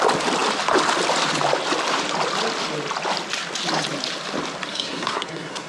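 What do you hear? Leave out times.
Hikers' footsteps splashing and sloshing through a shallow river over the steady rush of flowing water, with brief voices.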